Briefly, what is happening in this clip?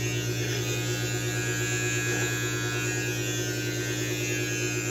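Electric beard trimmer with a metal T-blade, buzzing steadily as it is run along the beard on the jaw and neck.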